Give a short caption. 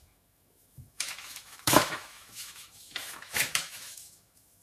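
Sheets of paper rustling and sliding on a table as one drawing sheet is taken away and another laid down, in several short bursts.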